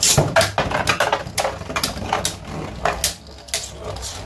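Viper Hydrax and Right Artemis Beyblade Burst tops spinning in a plastic stadium. They give a run of sharp, irregular clacks, several a second, as they strike each other and the stadium.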